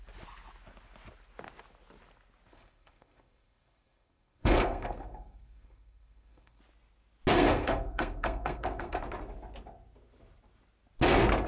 Sound effects > Other
Kicking an old radiator heater made of thin pieces of sheet metal.